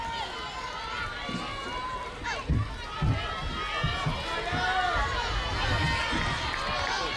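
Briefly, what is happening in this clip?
Ballpark crowd noise at a softball game: many overlapping voices shouting and chattering from the stands and dugouts at a steady, moderate level.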